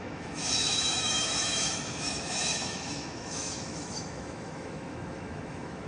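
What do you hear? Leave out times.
CFL class 3000 electric locomotive 3010 moving slowly across station pointwork.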